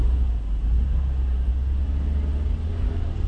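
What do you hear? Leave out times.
Mitsubishi L300 Delica 4WD van driving along a dirt track: a steady low engine drone over a rough rumble.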